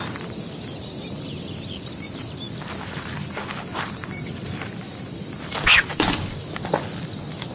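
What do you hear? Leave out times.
Steady high-pitched drone of insects in the summer heat. A few sharp knocks stand out over it.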